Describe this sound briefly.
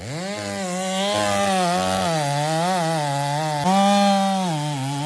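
Two-stroke gasoline chainsaw cutting into the base of a fir trunk, its engine pitch repeatedly dipping under load and rising again as the bar bites and eases.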